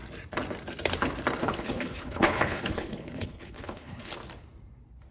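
A bunch of metal keys and car key fobs jangling and clinking as they are handled and lifted off a wall hook, stopping shortly before the end.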